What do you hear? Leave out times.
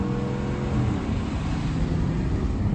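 Engine pulling hard under full throttle, heard from inside a moving vehicle.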